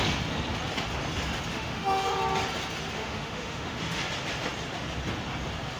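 A diesel-hauled passenger train rolling out at low speed, heard from the side of a coach: steady running noise with wheels clacking over the rail joints. A short multi-tone locomotive horn sounds once, about one and a half seconds in, for under a second.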